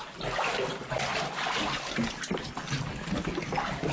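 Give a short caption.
Water splashing and sloshing in irregular strokes as people move through the water of a flooded mine adit.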